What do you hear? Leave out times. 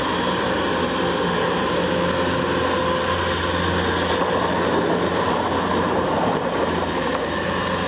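Bobcat S570 skid steer loader's 61 hp Doosan diesel engine running steadily while the machine works its bucket and drives over gravel.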